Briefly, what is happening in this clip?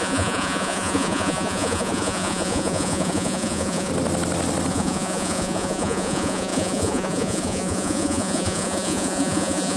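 Agusta-Bell AB-206 helicopters running close by, with steady turbine and rotor noise as they lift into a low hover.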